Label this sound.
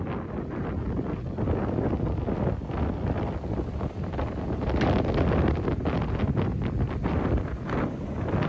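wind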